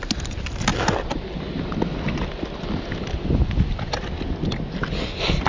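Wind buffeting the microphone with a steady low rumble, over scattered wet knocks, clicks and rustles of fish being handled in a plastic bucket. A louder rustle comes near the end.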